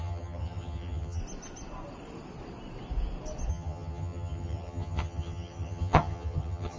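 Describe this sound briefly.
Rural outdoor ambience.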